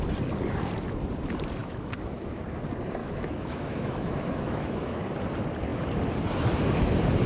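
Ocean surf washing and breaking in the shallows, with wind buffeting the microphone. The rush grows louder about six and a half seconds in as a wave breaks close by.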